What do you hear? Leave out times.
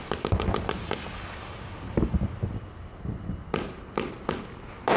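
Winda 'Wishing Star' 86-shot consumer fireworks cake firing.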